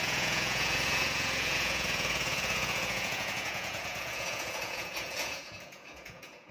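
Hakata SDE6500E diesel generator's single-cylinder engine running, then shut off. It fades over the last few seconds into a few separate, slowing knocks as it coasts to a stop.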